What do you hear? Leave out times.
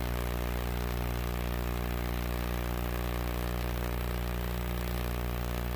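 Steady electrical mains hum and buzz from the recording chain: an unchanging low drone with many evenly spaced overtones, under a constant hiss.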